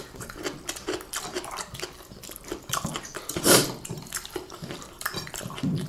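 Close-miked eating sounds: chewing, lip smacks and fingers squishing rice on plates, as a string of short, irregular clicks and smacks, with one louder sound about three and a half seconds in.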